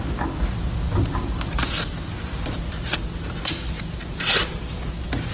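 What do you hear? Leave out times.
Blue masking tape being pulled off its roll, torn and pressed onto a plastic-wrapped tire, with the plastic film crinkling under the hands. A scatter of short rips and crackles.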